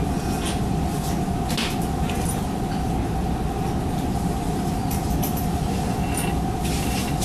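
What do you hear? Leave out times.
Inside an EMU600 electric multiple-unit train.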